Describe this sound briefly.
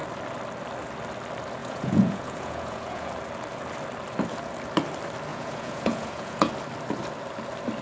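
Squash pieces sizzling steadily in a little oil and water in a non-stick pan. A clank of the steel lid coming off opens it, and a wooden spatula knocks against the pan a dozen or so times while the pieces are stirred.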